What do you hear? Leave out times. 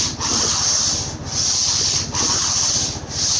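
Small die-cast toy car pushed back and forth by hand, its wheels rubbing and scraping in repeated strokes.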